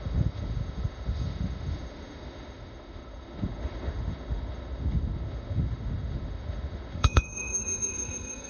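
Bicycle bell rung twice in quick succession near the end, its clear ring dying away over a second or so. Under it, a low, uneven wind rumble on the microphone from riding along.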